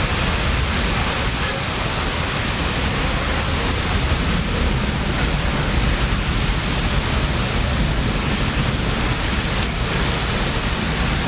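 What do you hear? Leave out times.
Steady, loud rush of water spray from fire hose streams mixed with the burning of a live-fire training prop.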